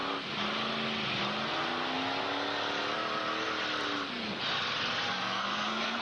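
Several demolition derby car engines revving hard, their pitch rising and falling again and again, over the hiss of wheels spinning against the arena floor.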